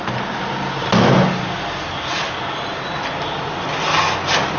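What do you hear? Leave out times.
Oven door and cake tin being handled as the baked cake is taken out: a small click.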